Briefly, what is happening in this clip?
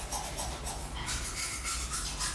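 Toothbrush scrubbing teeth in quick, even strokes.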